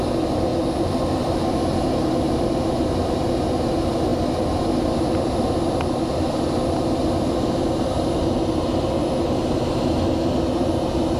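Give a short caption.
Steady cockpit noise of a NASA ER-2 in high-altitude cruise: the drone of its single General Electric F118 turbofan and the airflow, heard from inside the canopy. The sound holds even and low-pitched, with no change in level.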